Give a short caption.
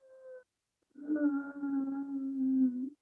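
A woman's voice holding long, steady chanted notes at one pitch.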